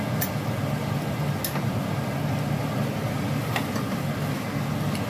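Chicken wings simmering in a bubbling sauce in a frying pan, with about four sharp pops over a steady low hum.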